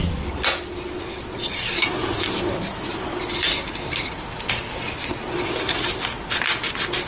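Plastic egg-tray moulds clicking and tapping against each other several times at irregular intervals, over a faint scraping and rubbing as crumbly bath bomb mixture is pressed into them.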